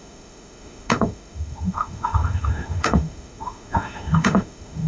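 Three sharp, isolated computer mouse clicks, a second or two apart, with faint low background noise between them.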